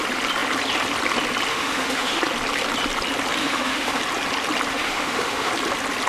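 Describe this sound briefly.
Steady rushing water from a stream or cascade.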